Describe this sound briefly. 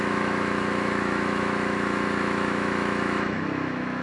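Gas pressure washer's small engine running steadily with the hiss of the water spray.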